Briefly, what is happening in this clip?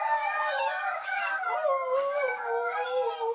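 A litter of husky puppies howling in chorus with an adult husky: several high howls overlap, each wavering and sliding in pitch.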